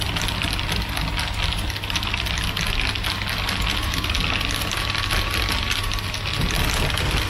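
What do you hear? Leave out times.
Model train rolling past, its wheels making a rapid clicking over the rail joints and points. The clicking thickens and grows louder.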